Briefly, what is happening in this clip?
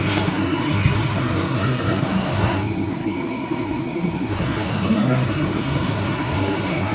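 Victor Taichung A26/85CV CNC lathe under power: a steady hum.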